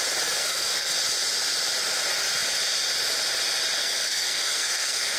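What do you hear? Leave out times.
Turbine engines of a Eurocopter EC135 air-ambulance helicopter running on the ground, a steady high-pitched whine and hiss that neither rises nor falls.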